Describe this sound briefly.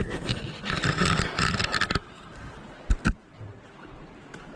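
A camera being grabbed and handled as it is pulled out of a gap between riprap rocks: scraping and rubbing against stone.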